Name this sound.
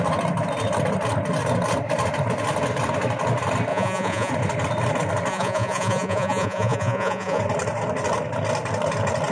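drag car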